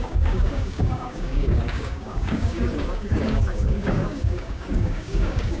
veranda, Ryoanji garden, Kyoto - six red silent buckets
gardens sonority
wooden floor